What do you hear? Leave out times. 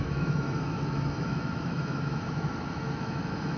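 Atlas Copco GA11FF 11 kW direct-drive screw air compressor running steadily.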